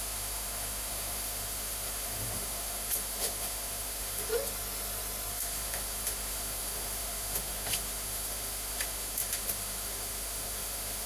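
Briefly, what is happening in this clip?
Adjustable wrench working the bronze cap of a boat's seawater strainer as it is tightened down.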